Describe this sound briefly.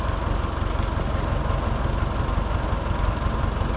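A tractor engine running steadily with a low, even rumble.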